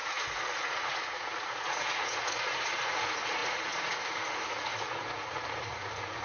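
Potato koftas deep-frying in hot oil in a small pan: a steady, even sizzle of bubbling oil.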